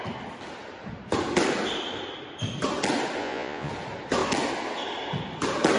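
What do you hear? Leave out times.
A squash ball hit over and over with backhand straight drives: each shot is a sharp crack of racket on ball and ball off the front wall, echoing in the enclosed court.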